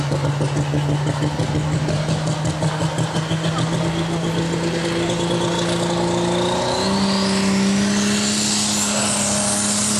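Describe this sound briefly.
Competition pulling tractor's engine running hard under load on a pull.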